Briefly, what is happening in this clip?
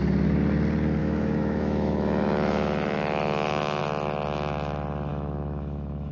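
Propeller aircraft radial engines drone steadily and slowly grow louder.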